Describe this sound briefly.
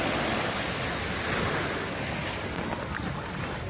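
Small waves breaking and washing up on a sandy beach, a steady rushing surf, with wind on the microphone.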